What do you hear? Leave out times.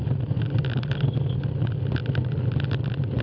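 Wind rushing over the microphone of a bicycle-mounted camera, along with road-bike tyres rolling on tarmac, while coasting downhill at about 20 mph. The rumble is steady, broken by scattered short clicks.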